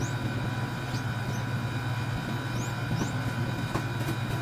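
A steady low hum with several short, high rising chirps. A couple of light taps come near the end as PVC pipe is handled and fitted.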